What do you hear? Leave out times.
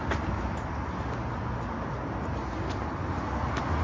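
Street traffic ambience: a steady hum of road traffic.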